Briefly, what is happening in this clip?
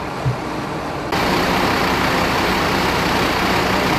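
Fire engine's diesel engine idling close by, a steady drone with a constant low hum.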